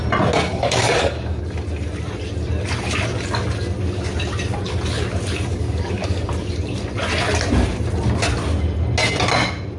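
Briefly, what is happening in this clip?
Dishes being hand-washed at a stainless-steel kitchen sink: ceramic plates and cups clink and knock against each other and the sink in irregular clatters, with tap water running.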